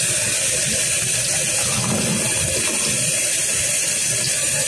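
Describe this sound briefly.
Kitchen tap running a steady thin stream into a plastic basin of soapy water in a stainless steel sink. Now and then come the wet squelch and splash of a soapy sponge being squeezed and worked in the suds by hand.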